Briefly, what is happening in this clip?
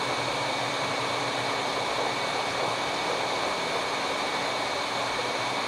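Roborock S6 MaxV robot vacuum running at maximum suction over carpet, heard up close from on top of the machine: a steady rush of air with a thin, steady high whine.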